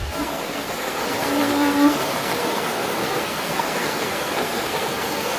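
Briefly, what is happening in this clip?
Shallow stream water running over rocks, a steady rushing hiss whose loudness jumps up or down abruptly several times.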